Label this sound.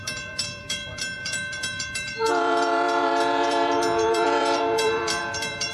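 crossing bell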